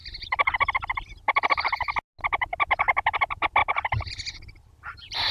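Barn owls giving fast, rattling chittering calls in the nest box, in bursts broken by short pauses, which stop about three and a half seconds in. A short hiss follows near the end.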